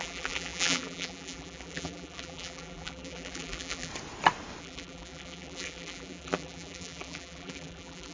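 Scattered knocks and clicks of dead wood sticks being set and shifted on a woodpile by gloved hands, with a light rustle of twigs; the sharpest wooden click comes about four seconds in.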